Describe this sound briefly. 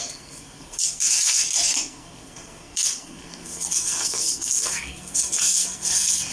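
Irregular short bursts of rustling and scraping as hair wefts and a mesh wig cap are handled and worked by hand, with a faint steady hum underneath.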